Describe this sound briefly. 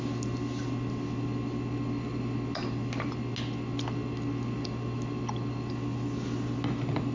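Low steady hum with a few faint clicks.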